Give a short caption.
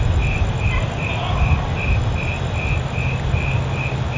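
Night ambience.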